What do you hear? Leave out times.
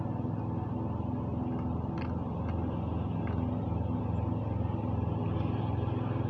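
A small engine running steadily at an even pitch.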